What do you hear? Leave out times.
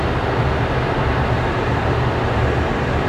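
Car driving: a steady low engine hum under even road noise.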